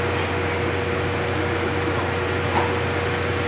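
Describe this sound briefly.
C58 steam locomotive backing slowly onto its passenger coaches.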